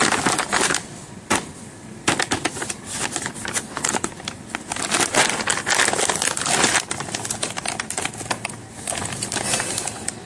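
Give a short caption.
Thin plastic packaging of a stationery kit crinkling as it is handled and torn open by hand along a perforated seam, in irregular bursts with sharp crackles.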